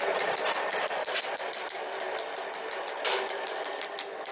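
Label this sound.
hammer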